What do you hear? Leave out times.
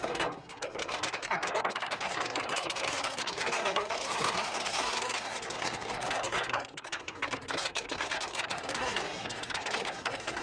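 Heavy tropical rain and hail pelting the roof and windows of a car, heard from inside the cabin as a dense, loud drumming of countless impacts.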